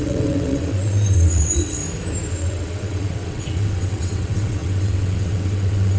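Cabin running noise of an electric trolleybus: a steady low hum with road noise, growing a little stronger about two-thirds of the way through.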